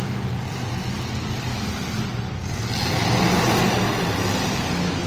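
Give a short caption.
Demolition derby cars' engines running under load, a dense steady rumble.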